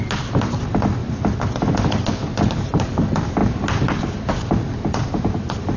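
Chalk writing on a blackboard: a fast, uneven run of sharp taps and scratches as the letters go down, with a brief high squeak of the chalk just after the start.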